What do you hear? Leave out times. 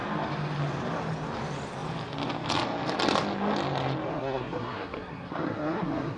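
Subaru Legacy RS Group A rally car's turbocharged 2.0-litre flat-four boxer engine driven hard, revving up and down repeatedly.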